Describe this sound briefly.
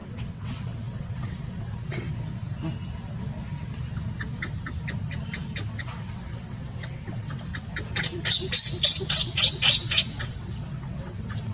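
Baby macaque screaming in runs of rapid, shrill, high-pitched squeals.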